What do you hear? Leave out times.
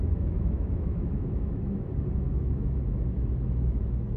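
Steady low rumble of a car's engine and tyres heard inside the cabin while driving in moving highway traffic.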